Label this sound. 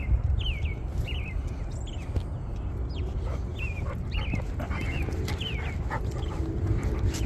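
dog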